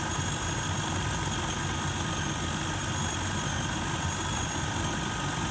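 Electric food processor running at a steady speed, its blade chopping slices of bread into crumbs. A constant motor whine sits over the churning.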